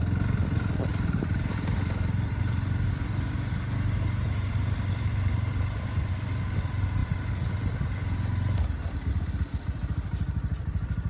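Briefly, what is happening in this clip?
Motorcycle engine running as the bike is ridden.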